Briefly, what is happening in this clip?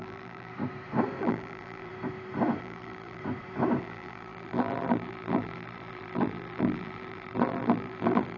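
Desktop diode laser engraver's stepper motors whirring in short, irregular moves as the laser head traces text, over a steady hum.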